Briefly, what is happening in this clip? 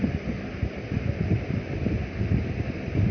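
Air buffeting a phone microphone: an uneven low rumble with small irregular thumps over a steady hiss.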